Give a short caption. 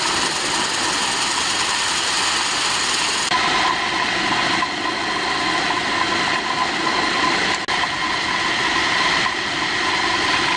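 Milling machine running.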